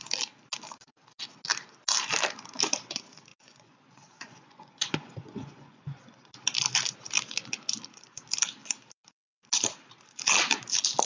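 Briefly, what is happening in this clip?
Foil trading-card pack wrappers crinkling and tearing as packs are opened and cards handled, in irregular clusters of crackling.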